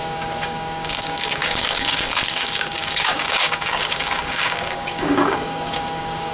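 Crinkly rustling and small clicks of trading cards and their packaging being handled, from about a second in until about five seconds in.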